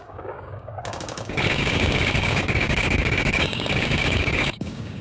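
Airsoft rifle firing one long full-auto burst: a rapid mechanical clatter over a steady high whine, starting about a second in and cutting off sharply about four and a half seconds in.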